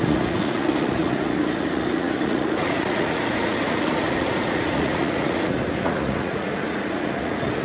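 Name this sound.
machinery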